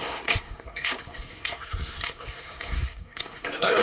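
A goat bleats once, briefly, about two seconds in. Around it are scattered knocks and thumps of the camera being carried on foot.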